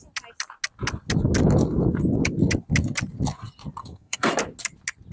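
Irregular sharp clinks and knocks at a horse trailer as a horse shifts about by its ramp, with a shuffling rustle between about a half and two and a half seconds in.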